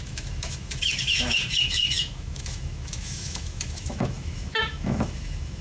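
Bird chirping: a quick run of high chirps about a second in, then a few soft knocks and one short call near the end.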